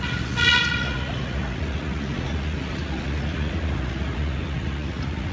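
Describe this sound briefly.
Steady low rumble of road traffic.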